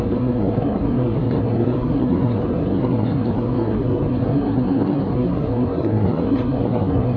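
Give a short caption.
Airliner cabin noise in flight: the steady rush of engines and airflow heard from a window seat, with a faint steady hum underneath.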